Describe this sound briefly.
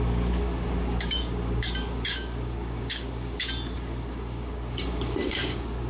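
Metal spatula tapping and scraping on a stainless steel cold plate, smoothing out a frozen layer of rolled ice cream base.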